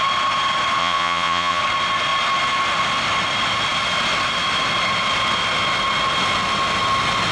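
A B-52H Stratofortress bomber's eight Pratt & Whitney TF33 turbofan engines running at taxi power as it rolls past: a steady, loud jet whine with high whistling tones.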